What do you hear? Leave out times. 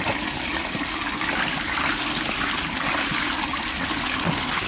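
Tap water pouring into a metal basin while eggplants are washed by hand in it, with splashing and small knocks of the vegetables.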